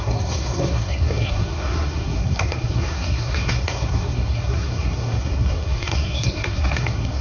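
Metal hanging-basket chain clinking, with a few sharp clicks as its hooks are fitted to the pot's rim, over a steady low rumble.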